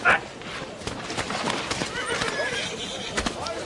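A short vocal cry just after the start, then horses' hooves clopping and a horse whinnying, with indistinct voices behind.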